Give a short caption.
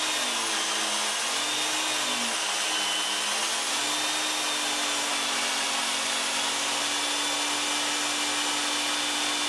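Vacuum cleaner running loud and steady.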